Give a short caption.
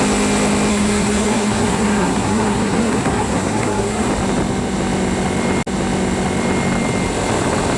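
Kawasaki Ninja 300's parallel-twin engine running at a steady cruise, its note drifting slowly up and down with small changes in throttle, over a constant rush of wind and road noise.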